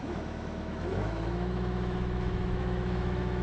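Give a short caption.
Diesel engine of a Cat 242D skid-steer loader running.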